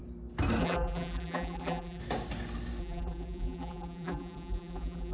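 A metal pot clinking in a stainless-steel sink, a few sharp knocks, over a steady hiss that starts suddenly with a loud burst about half a second in.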